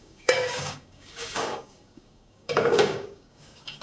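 Pots and kitchen utensils being handled: a few separate sharp knocks and clinks with a short metallic ring, the loudest about three seconds in.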